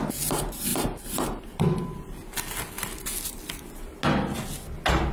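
Kitchen knife slicing through peeled raw potatoes onto a plastic cutting board: five sharp chops, about two a second. Later, two louder knocks as a ceramic bowl is set into a steam oven.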